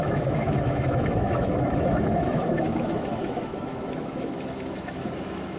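Small sea waves breaking and washing in over rocks at the shoreline, a low rushing surge that builds over the first two seconds or so and then eases off.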